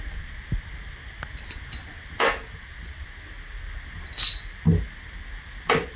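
Brass cleaning rod and pistol barrel clinking and knocking against each other as they are handled and set down: a handful of sharp metallic clinks, the loudest about four and a half seconds in.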